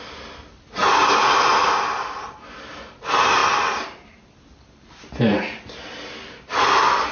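A man breathing hard through his mouth while holding flexing poses: three long, noisy breaths, the first the longest, with a brief vocal grunt between the second and third. It is the breathing of someone winded and lightheaded from exertion.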